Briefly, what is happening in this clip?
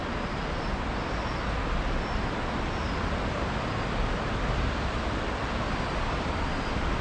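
Steady city road traffic noise, a continuous rumble of passing vehicles.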